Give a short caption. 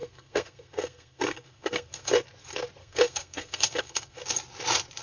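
Crushed ice being chewed.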